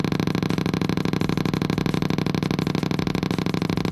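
Car speaker driven by the PAC TL-PTG2 tester's rapid-pulse mode: a fast, even string of pops that runs together into a steady buzz. It is the speaker-pop test signal used to find which speaker a wire leads to.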